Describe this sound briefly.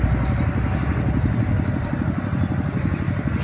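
A small engine idling steadily, its low, fast, even pulsing running without change.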